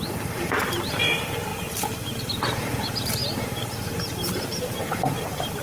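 Fresh coriander being pulled and cut against an upright fixed blade, giving a few soft snips and taps, the sharpest about five seconds in. Small birds chirp faintly and high in the background.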